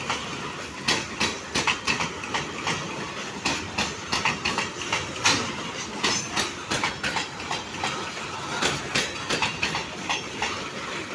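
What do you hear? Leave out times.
Goods train of steel hopper wagons rolling past close by: a steady rumble with a dense clickety-clack of wheels over rail joints and clanking of couplings and bogies.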